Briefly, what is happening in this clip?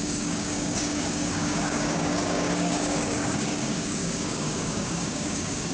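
Steady hiss and hum of a wave soldering production line running, with a constant low tone underneath and a few faint clicks.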